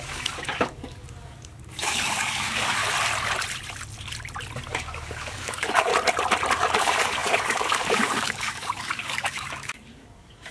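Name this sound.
water splashing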